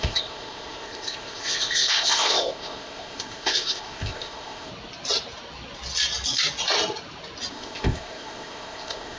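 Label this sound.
foil wrapper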